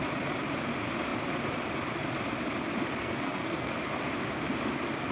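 River rapids rushing steadily over rocks, a constant full roar of white water.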